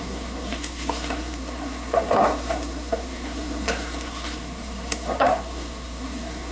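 Light, scattered clinks and knocks of dishes as bell pepper strips are dropped by hand from a ceramic plate into a slow cooker crock, with two louder knocks about two and five seconds in.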